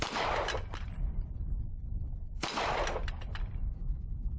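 Two shots from a Hi-Point .45 ACP pistol, about two and a half seconds apart, each followed by a short ringing tail.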